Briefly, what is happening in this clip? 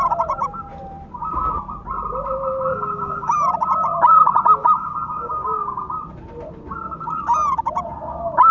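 Zebra doves (perkutut) calling: phrase after phrase of fast staccato cooing notes, with lower sliding notes beneath and short gaps between phrases.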